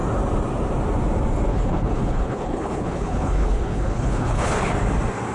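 Steady low road and engine rumble inside a moving car's cabin. About four and a half seconds in, an oncoming SUV passes close by with a brief whoosh.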